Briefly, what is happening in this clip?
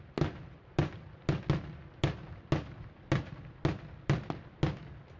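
Daytime fireworks.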